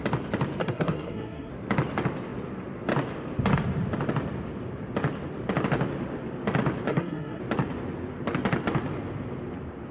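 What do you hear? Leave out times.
Fireworks going off in rapid, irregular volleys: many sharp bangs and crackles over a continuous rumble.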